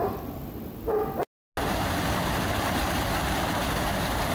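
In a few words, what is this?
rushing water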